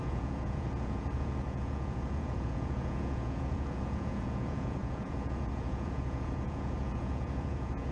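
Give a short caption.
Tecnam P2002 JF's Rotax 912 engine and propeller running steadily in flight, a constant low drone heard from inside the cockpit.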